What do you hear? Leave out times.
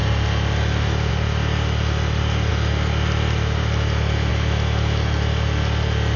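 Can-Am Commander side-by-side UTV engine running steadily while the machine drives along.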